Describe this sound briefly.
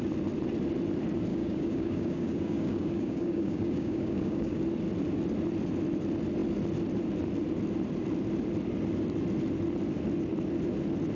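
Steady cabin noise inside a Boeing 737-800 taxiing, its CFM56 turbofan engines running at low taxi power as an even, deep hum.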